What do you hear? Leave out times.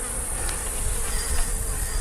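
Water splashing as a hooked brook trout thrashes at the surface near shore while it is reeled in. There is a short burst of splashing.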